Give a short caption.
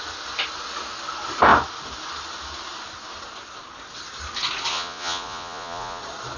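HO-scale slot car running on plastic track.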